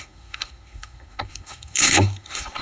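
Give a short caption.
Hard plastic toy food and a plastic toy cutting board being handled: scattered clicks, taps and scrapes, with a few sharper knocks.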